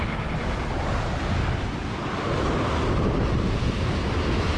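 Wind buffeting the microphone over the rush of sea water and waves along a sailing yacht's hull as it sails under full canvas.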